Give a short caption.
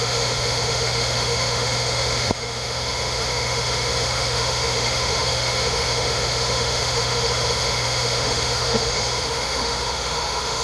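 Goulds water pump's electric motor running steadily with a hum while it pumps against the turned-off water, building pressure as the pressure switch fails to cut it off.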